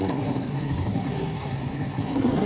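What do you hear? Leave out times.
An engine idling steadily.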